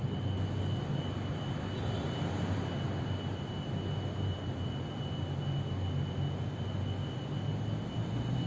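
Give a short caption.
Honda CBR650R's inline-four engine on its stock exhaust, running as the bike rides through an enclosed concrete parking garage, the sound echoing off the walls.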